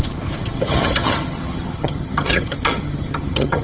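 Light, irregular clicks and taps of a socket wrench and extension being worked onto a bolt, over a faint steady low hum.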